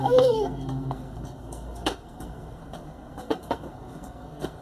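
A toddler's brief squealing voice at the start, then a few sharp, scattered taps over low background noise.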